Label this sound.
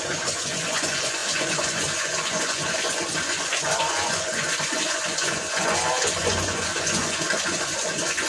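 poultry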